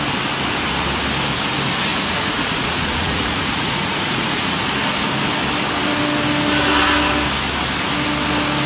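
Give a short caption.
Steady machine noise, a hiss over a low hum, from a CNC tandem press brake and its machinery.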